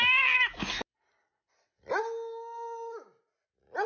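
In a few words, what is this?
dog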